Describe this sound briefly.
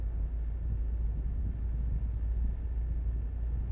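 Vehicle driving along the road: a steady low rumble of wind and road noise on the microphone.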